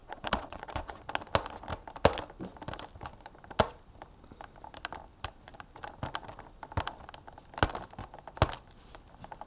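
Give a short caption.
Clear plastic toy packaging crinkling and crackling in the hands as it is worked open.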